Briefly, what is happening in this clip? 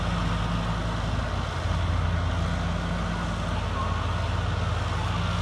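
John Deere tractor's diesel engine running steadily at a distance while towing a mower across the grass, a continuous low hum.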